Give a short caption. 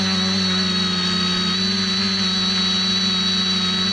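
X550AIOP quadcopter's electric motors and propellers running in flight, a steady buzzing whine at an even pitch, heard close up.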